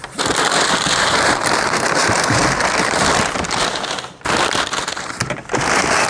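Packaging of a supercharger kit's parts bags crinkling and rustling as it is handled. It comes in two stretches with a brief pause about four and a half seconds in.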